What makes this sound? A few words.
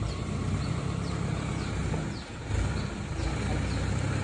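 truck engine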